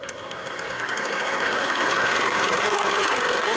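A click, then a fast, even mechanical rattle that grows steadily louder.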